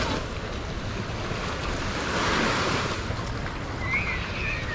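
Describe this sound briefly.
Small waves washing onto a sandy shore.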